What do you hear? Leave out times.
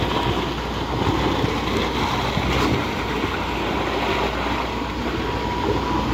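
Truck-mounted concrete boom pump running.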